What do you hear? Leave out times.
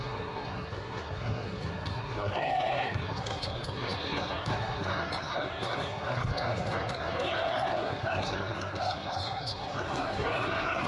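Busy hall of volleyball play: the thuds of volleyballs being hit and bouncing over a steady murmur of many voices. Players shout during the rally.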